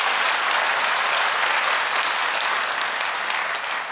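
Theatre audience applauding, a dense patter of many hands clapping that tapers off near the end.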